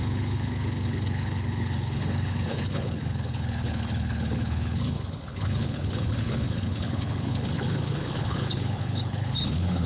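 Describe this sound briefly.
Motor vehicle engine running while driving, with road and wind noise.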